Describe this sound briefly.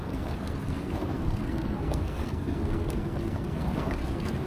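Wind buffeting the microphone of a small paddled packraft on open water, a steady low rumble that swells and eases. Three sharp knocks are spread through it.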